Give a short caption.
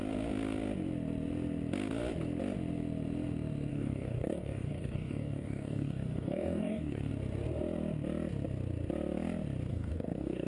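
Enduro motorcycle engine, heard from on board, revving up and down continuously as the bike is ridden over a rough rocky dirt trail, with frequent knocks and rattles from the bike hitting rocks and bumps.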